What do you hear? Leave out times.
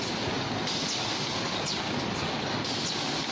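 Automatic PP woven bag cutting and sewing machine running: a steady mechanical din with frequent short clicks and bursts of hiss.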